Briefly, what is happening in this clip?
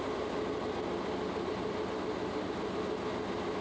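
DE10 diesel-hydraulic locomotive standing with its engine idling, a steady drone.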